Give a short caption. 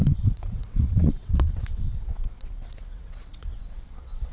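Footsteps of someone walking on paving while carrying an action camera, with thumps of the camera being jostled.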